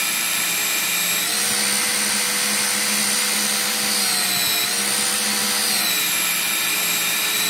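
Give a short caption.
Einhell TC-BS 8038 800-watt belt sander running steadily while a knife blade is ground against its belt to put an edge on it. The motor's pitch dips and recovers several times as the blade is pressed in.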